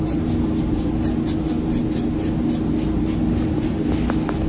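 Bristle pastry brush stroking oil paste across a thin sheet of rolled dough, a soft scratchy brushing about three to four strokes a second, over a steady low hum.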